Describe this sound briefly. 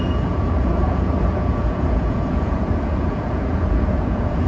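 Tokyo Metro 18000-series electric train heard from inside the driver's cab as it pulls out of a station: steady running and motor noise with wheel sounds on the rails.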